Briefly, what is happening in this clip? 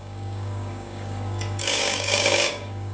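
Parkside PDOS 200 C2 double bench grinder's induction motor running with a steady hum while a screwdriver is pressed against the spinning grinding wheel in about ten separate passes.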